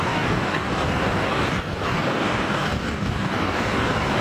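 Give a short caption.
Steady, loud rush of airflow over the onboard camera's microphone of an FPV Raptor model plane in flight, the motor and propeller buried in it.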